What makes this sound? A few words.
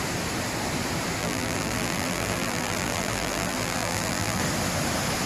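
stream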